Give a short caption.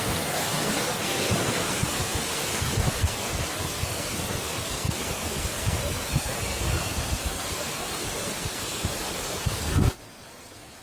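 Waterfall spray falling close to the microphone: a steady, loud rushing hiss.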